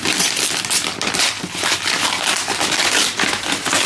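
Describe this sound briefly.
Gift-wrapping paper being ripped and crumpled off a cardboard box, the paper held down with very sticky double-sided tape.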